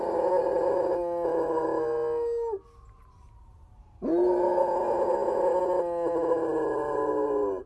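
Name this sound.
dog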